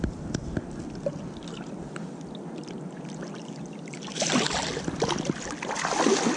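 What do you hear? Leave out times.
Shallow river water sloshing and splashing around the legs and hands of someone wading to release a catfish.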